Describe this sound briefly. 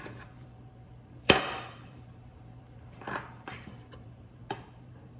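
Metal bench scraper chopping through bread dough and knocking on a granite countertop: several sharp knocks.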